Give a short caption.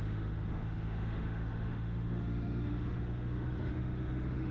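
An engine running steadily at a constant, fairly loud level, its pitch shifting slightly several times.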